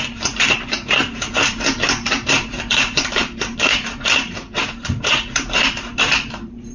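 Hand-twisted spice grinder grinding salt and pepper: a quick, even run of crunching clicks, several a second, that stops about six seconds in.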